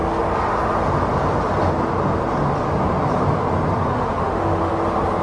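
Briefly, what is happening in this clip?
L&T Systems compact roller coaster train running along its steel track, heard from the front seat: a steady wheel rumble with a faint humming tone that comes and goes.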